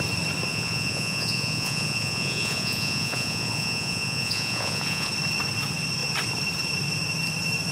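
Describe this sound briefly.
Steady insect chorus: an unbroken high-pitched drone at two pitches, with a few faint ticks now and then.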